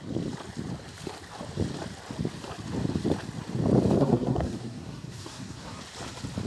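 Horses wading and splashing through shallow floodwater, hooves churning the water, with wind buffeting the microphone in irregular gusts. The loudest gust comes about three and a half seconds in.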